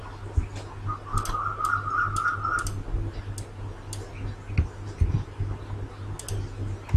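Scattered single clicks of a computer mouse and keyboard during spreadsheet editing, over a steady low electrical hum.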